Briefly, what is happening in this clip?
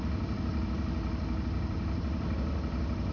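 ATV engine idling steadily, its note and loudness unchanging.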